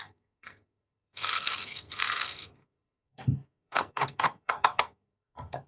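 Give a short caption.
Plastic toy fruit handled and cut apart with a wooden toy knife on a wooden board: two scraping rubs.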